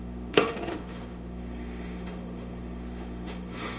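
One sharp knock about half a second in, over a steady low electrical hum, with a brief soft hiss near the end.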